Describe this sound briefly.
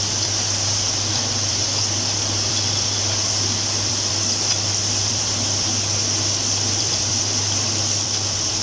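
Soaked chana dal deep-frying in hot oil in a kadhai: a steady sizzling hiss that slowly eases as the lentils' moisture cooks off, with a few light clinks of a metal spoon against the wire skimmer. A steady low hum runs underneath.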